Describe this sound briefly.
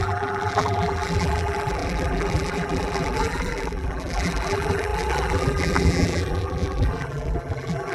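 Parrot Bebop quadcopter's propellers whining overhead as it descends, the pitch shifting a few times as the rotors change speed, over a low wind rumble on the microphone.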